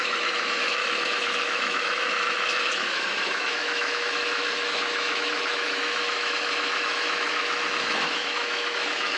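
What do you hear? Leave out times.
Electric drain-cleaning machine running on a kitchen drain line clogged with grease.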